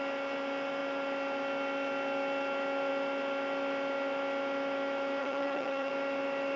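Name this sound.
CNC lathe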